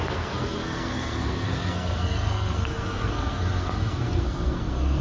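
Steady low vehicle rumble with a few sharp plastic clicks, the loudest just after the start, as the glove box is unclipped and lowered from the dashboard.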